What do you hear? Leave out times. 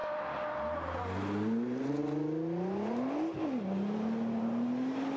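Ferrari F12berlinetta's V12 accelerating away hard, its pitch rising and dropping back several times as it changes up through the gears.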